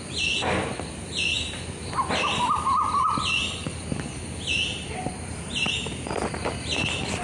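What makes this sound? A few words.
bird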